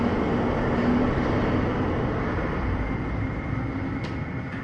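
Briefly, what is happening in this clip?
London Underground Bakerloo line train accelerating.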